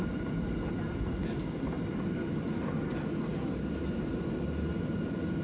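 Steady cabin noise of a Boeing 737-700 taxiing with its CFM56 engines at idle: a low rumble with a thin, steady high whine over it.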